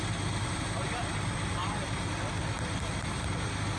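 Fire engine's diesel engine idling, a steady low drone, with a few light clicks about three seconds in.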